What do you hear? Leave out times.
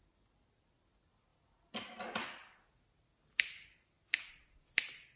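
Scissors snipping a piece of soft modelling clay into small bits.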